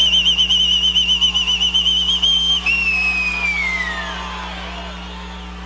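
A whistle blown in one long trilling blast, warbling quickly for nearly three seconds. A second whistle tone follows and slides slowly downward in pitch, fading out.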